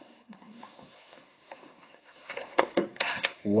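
Cardboard trading-card hobby boxes being handled on a desk: faint rustling, then a quick run of sharp knocks and clatters in the last second and a half as the boxes are moved and set down.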